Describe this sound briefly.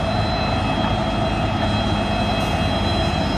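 Loaded coal train headed by several 90 class diesel-electric locomotives approaching, engines running with a steady drone that grows steadily louder as it nears.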